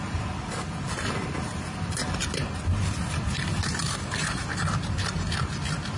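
Red fox chewing a hard pretzel: faint, irregular crunching clicks, the sharpest pair a little over one and a half seconds in.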